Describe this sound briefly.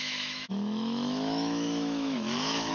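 Drag-race car engines revving, the pitch rising and falling in short clips that cut off abruptly several times.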